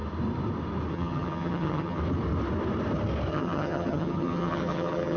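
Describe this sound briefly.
Electric tram approaching and passing close by.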